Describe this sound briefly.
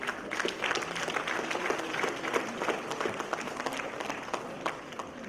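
Audience applauding.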